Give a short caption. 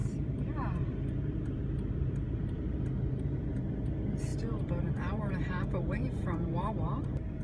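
Steady low drone of a van's engine and road noise heard inside the cab.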